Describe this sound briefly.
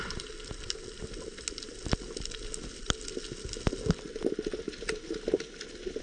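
Underwater sound heard through a submerged camera: a muffled, steady low rush of water with many scattered sharp crackling clicks.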